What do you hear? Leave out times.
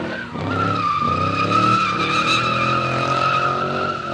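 Car tyres squealing in a long skid, a steady high-pitched screech, over a car engine revving up and down.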